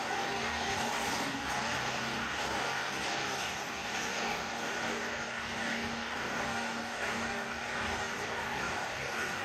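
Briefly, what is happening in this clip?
Steady hum and noise of factory machinery running.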